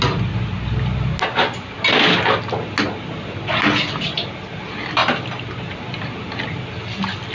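Metal ladle stirring coconut milk in a steel wok: liquid sloshing, with sharp clinks of the ladle against the pan, the loudest about three and a half seconds in.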